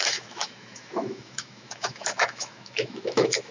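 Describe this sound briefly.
Trading cards being handled and shuffled by hand: a run of irregular light clicks, taps and slides of card stock.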